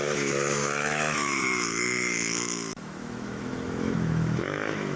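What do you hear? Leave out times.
Small dirt bike's engine revving as it accelerates, its pitch climbing and dropping again and again.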